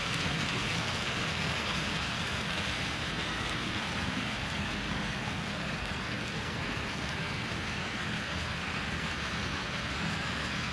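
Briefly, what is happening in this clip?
N-scale model trains running on the layout's track.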